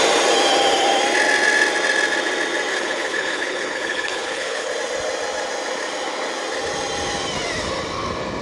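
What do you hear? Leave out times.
Radio-controlled semi truck's electric drive motor and gearbox running steadily under heavy load, towing a lowboy trailer carrying a 70 lb RC excavator.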